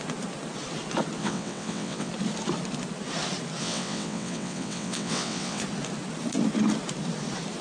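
Small kindling fire crackling, with irregular sharp pops and snaps over a faint steady hiss; a louder cluster of snaps comes about six and a half seconds in.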